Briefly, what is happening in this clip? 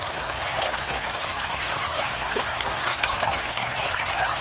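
Aquarium aeration bubbling: a steady stream of air bubbles rising through the tank water and popping at the surface, with a constant trickling and fine crackle. A low steady hum runs underneath.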